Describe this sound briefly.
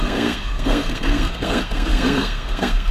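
Dirt bike engine heard from the rider's helmet camera, revving up and dropping back over and over as the bike accelerates and shifts along the track. A steady low buffeting of wind on the microphone sits underneath, with knocks and rattles as the bike goes over bumps.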